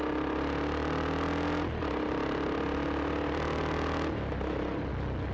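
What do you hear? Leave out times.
Motorcycle engine running under way in city traffic.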